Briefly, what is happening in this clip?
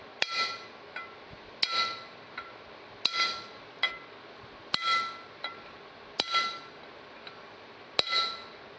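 Hammer tapping a copper punch to drive a new bushing into the bore of a John Deere 4400 combine's center drive pulley.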